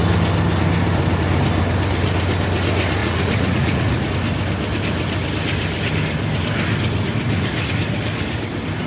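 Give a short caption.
Freight train of covered hopper cars rolling past, its wheels clattering steadily over the rails.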